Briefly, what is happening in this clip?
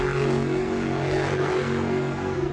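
Bigfoot monster truck's engine revving hard in repeated surges as the truck spins donuts, throwing up tyre smoke.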